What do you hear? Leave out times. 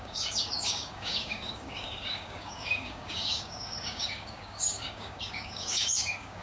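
Yellow-back Gouldian finch nestlings begging.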